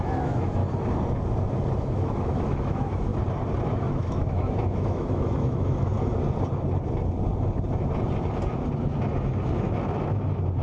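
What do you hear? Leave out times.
Millennium Force steel roller coaster in motion from a seat on the train: a loud, steady rush of wind over the microphone mixed with the rumble of the train's wheels on the track.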